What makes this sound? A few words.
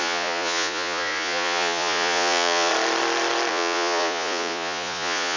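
car engine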